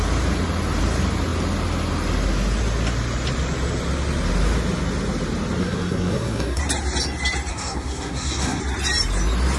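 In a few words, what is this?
diesel engine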